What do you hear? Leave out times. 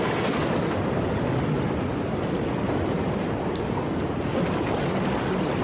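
Small waves breaking and washing up a sand beach.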